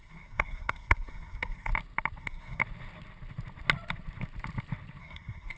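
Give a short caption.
Mountain bike rattling and knocking as it rides down a wet, muddy dirt trail: a dense, irregular run of clicks and clatters from the bike and tyres over a low rumble.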